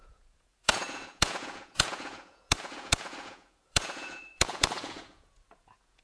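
Eight pistol shots fired from a Glock pistol in quick pairs and singles over about four seconds, each ringing out with a long echo.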